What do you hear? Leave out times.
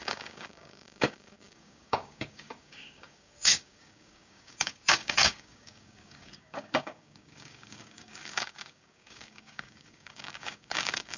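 An Apple AirPods (2nd generation) box and its wrapping being handled and opened by hand.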